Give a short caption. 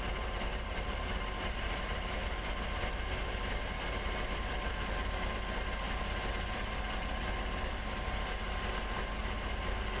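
Class 232 'Ludmila' diesel locomotive with its Kolomna V16 engine running hard as it hauls a log freight train past, with rail and wagon noise.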